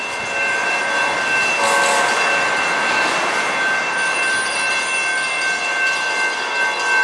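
Amtrak passenger locomotive's air horn holding a steady chord of several notes, sounding from about half a second in and still going at the end, over rail noise.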